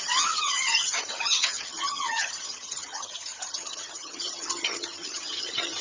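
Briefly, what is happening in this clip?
Sliced shallots and green chillies sizzling in hot oil in a wok, with the spatula scraping and tossing them.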